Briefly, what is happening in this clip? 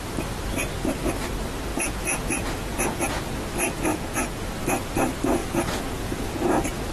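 Steel nib of a dip pen scratching across drawing paper in quick, irregular short strokes.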